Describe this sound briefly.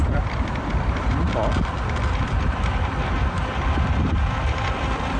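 Low wind rumble on the microphone and road noise from riding an electric bike-share bike along an asphalt cycle path.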